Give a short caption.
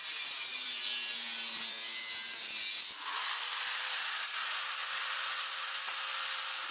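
Small hand-held grinder cutting through the thin steel wall of a can: a harsh grinding hiss over the motor's high whine. The cuts are broken by many brief pauses, and the whine rises again as the disc spins back up after each one.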